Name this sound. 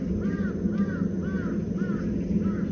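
bird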